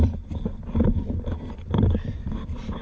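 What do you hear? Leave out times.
Loose soil and stones being dug out close by: irregular scraping, crumbling and knocking of dirt, with heavier knocks now and then.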